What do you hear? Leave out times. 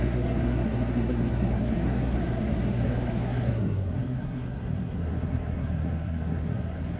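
An engine running.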